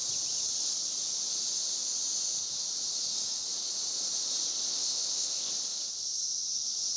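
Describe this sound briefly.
Chorus of periodical cicadas: a loud, steady, high-pitched hiss.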